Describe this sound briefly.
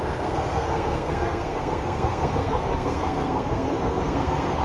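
Seibu 6000 series electric train running on the line, heard from inside the motor car. Steady rolling and running noise of wheels on track, growing slightly louder across the stretch.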